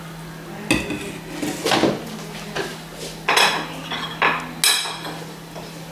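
A metal spoon clinking against a glass bowl and a plate, about five light knocks spread over a few seconds, as chopped boiled egg is spooned into a bowl of porra.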